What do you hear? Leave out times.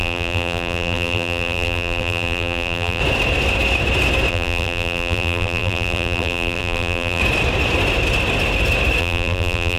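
A pair of Class 20 diesel locomotives passing slowly, their English Electric 8SVT engines running with a steady high turbocharger whistle over a low rumble.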